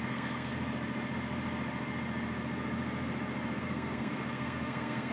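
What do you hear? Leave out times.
Diesel railcar engine running steadily, heard from inside the passenger cabin as a continuous low drone.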